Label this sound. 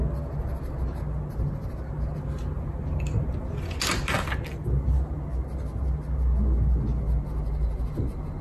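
colored pencils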